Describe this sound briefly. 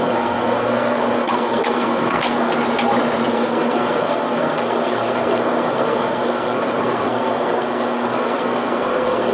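Electric potter's wheel spinning as a large pot is thrown: a steady low hum under an even rushing, watery noise.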